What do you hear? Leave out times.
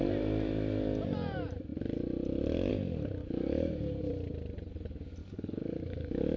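Small dirt bike engine revving up and easing back several times, its pitch rising and falling with each burst.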